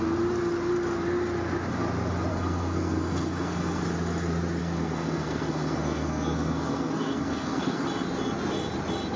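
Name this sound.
tractor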